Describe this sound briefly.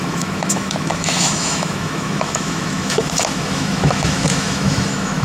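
A toddler chewing a mouthful of noodles, making soft, wet mouth clicks and smacks at irregular intervals.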